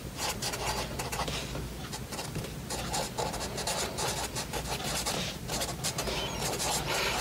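Felt-tip marker writing on a spiral-bound paper pad: faint, quick strokes of the tip across the paper, one after another.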